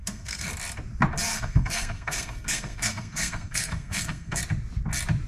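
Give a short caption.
A wrench tightening the bolt of a steering-column bracket.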